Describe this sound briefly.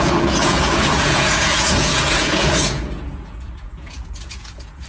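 Corrugated metal roll-up storage-unit door being opened: a couple of short metal clanks.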